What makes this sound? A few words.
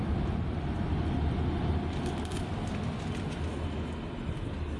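car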